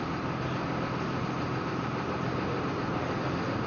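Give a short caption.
Grain truck's heavy engine running steadily.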